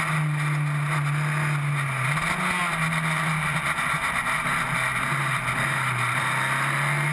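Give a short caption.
Single-seater racing car's engine running hard at racing speed, heard from on board. The revs climb and fall with gear changes.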